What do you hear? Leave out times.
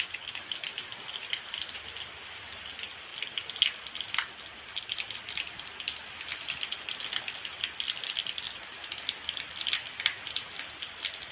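Heavy rain falling: a steady hiss dotted with many sharp, close drop strikes.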